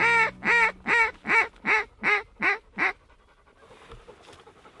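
A fast, even run of about eight loud goose honks from a single voice, about three a second, each with a sharp upward break in pitch. The run stops about three seconds in.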